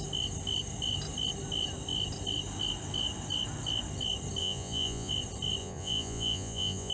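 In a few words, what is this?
insects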